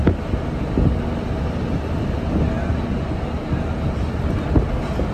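Road and engine noise of a moving vehicle: a steady low rumble with a few light knocks.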